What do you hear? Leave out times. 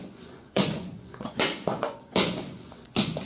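A hatchet striking a broken DVD player's casing over and over.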